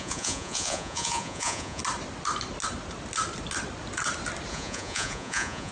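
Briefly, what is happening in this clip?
Crisp, hollow puri shells being cracked open one after another with the fingertips.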